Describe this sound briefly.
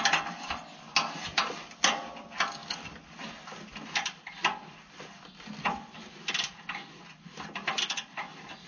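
Hand ratchet wrench clicking in spurts as fasteners are turned, along with tool and metal handling knocks, over a steady low hum.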